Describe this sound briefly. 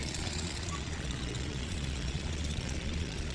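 Vintage farm tractor's engine running at low speed with a steady low rumble as the tractor moves up to the pulling sled.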